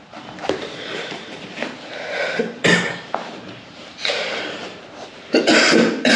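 A sneaker being handled and bent in the hands, with rustling and rubbing, broken by a few short sharp bursts: one about halfway through and two loud ones near the end.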